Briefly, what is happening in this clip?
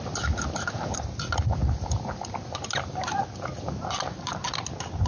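A spoon scraping and clicking against the inside of a small glass jar as tomato paste is scooped out, in a string of short, sharp clicks and scrapes.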